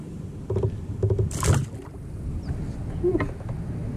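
Handling noises on a Hobie fishing kayak: a steady low rumble with several short knocks and a brief hiss about one and a half seconds in.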